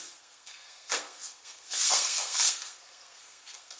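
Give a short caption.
Wooden rolling pin and hands working a piece of yeast dough on a floured table: irregular rubbing and scraping strokes, with a few sharp knocks.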